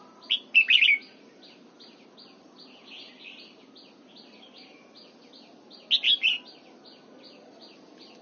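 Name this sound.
bulbul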